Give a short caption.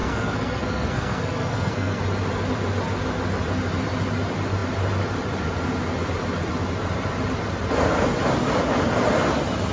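A stationary engine running steadily with an even low beat.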